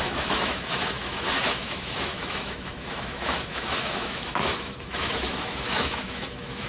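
Clear plastic bag crinkling and rustling as it is worked up and off a floorstanding speaker, with one sharp knock about four seconds in.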